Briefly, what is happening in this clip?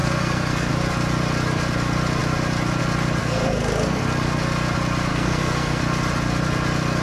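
Pressure washer running steadily while a semi-truck cab is washed.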